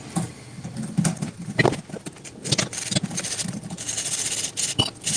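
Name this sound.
file on glass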